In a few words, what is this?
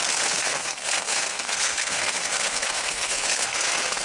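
plastic bag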